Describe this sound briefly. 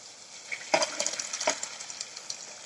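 Kitchen handling sounds.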